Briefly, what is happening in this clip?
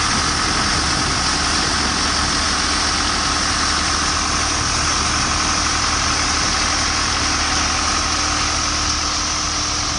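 Jangeer mini combine threshing at a steady run, driven by a diesel tractor engine: a constant engine drone under the whirring hiss of the thresher's drum and fan blowing out chaff.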